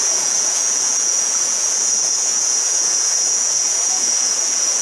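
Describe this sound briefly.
Shallow river running over rocks, a steady rushing wash, with a loud, unbroken high-pitched buzz running over it.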